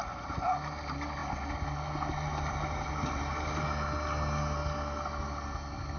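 TurboSurf motorized surfboard running steadily under way, its motor humming over water rushing along the board.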